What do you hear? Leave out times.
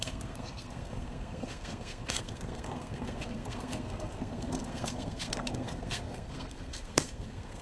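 Kitchen knife peeling raw potatoes by hand: light scrapes and scattered sharp clicks, over a faint steady hum.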